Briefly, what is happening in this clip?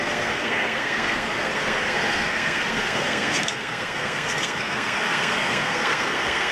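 LOTOS Kolej 6Dg diesel shunting locomotive running light, its diesel engine running steadily as it approaches and draws alongside.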